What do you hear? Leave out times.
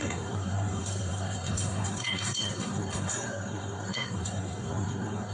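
Light clinks and taps on a ceramic bowl as something is sprinkled over the salad.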